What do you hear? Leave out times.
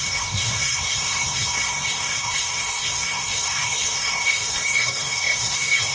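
Small electric gear motor and Meccano gear train running with a steady low whir as they lower the model's deck lid.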